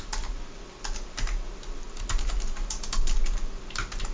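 Typing on a computer keyboard: a run of separate key clicks at an uneven pace.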